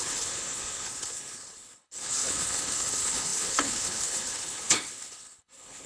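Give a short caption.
Green beans, onion and garlic sizzling in olive oil in a frying pan as they are stirred.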